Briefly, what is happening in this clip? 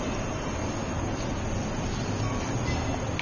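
A steady, high-pitched insect-like shrill.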